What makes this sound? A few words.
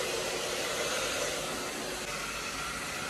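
hair dryer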